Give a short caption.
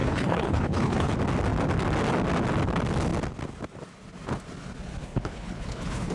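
Strong tornado winds blowing across the microphone, a dense rushing noise.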